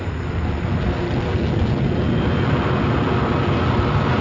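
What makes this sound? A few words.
rumble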